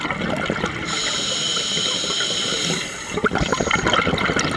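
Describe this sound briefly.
Sea water sloshing and gurgling around the camera.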